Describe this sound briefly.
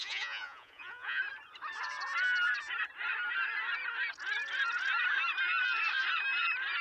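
Many birds calling over one another.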